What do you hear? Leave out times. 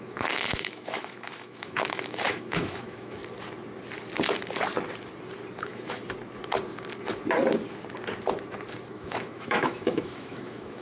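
Homemade green slime being squeezed and kneaded by hand against a wooden tabletop: irregular short sticky squelches and pops.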